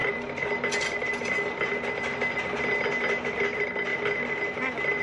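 Sheet-metal press in a workshop running with a steady motor hum and a high whine, with a brief clank about a second in.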